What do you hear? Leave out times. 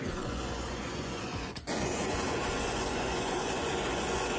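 Brazing torch flame hissing steadily as a copper refrigerant line is brazed at the freezer compressor.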